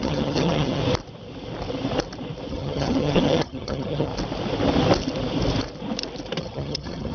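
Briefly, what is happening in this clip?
Wind rushing over a bike-mounted camera's microphone, with tyre noise and rattling from a road bicycle ridden on asphalt.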